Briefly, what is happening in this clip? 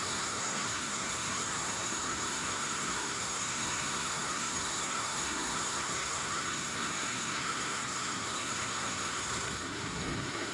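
KingTech K45 model jet turbine running on a test fire.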